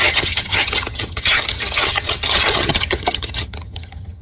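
Foil booster-pack wrapper of a Pokémon card pack crinkling and tearing as it is ripped open by hand. The crackling dies away a little after three seconds in.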